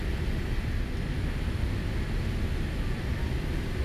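Steady, loud low rumble of a Boeing 787-8 heard inside the cabin at a window seat beside its GE GEnx engine during final approach: engine noise and rushing air over the fuselage.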